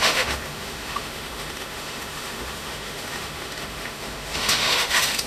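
Clams in tomato sauce simmering in a frying pan, a faint steady sizzle, with a scraping rattle of shells being stirred at the start and again about four and a half seconds in.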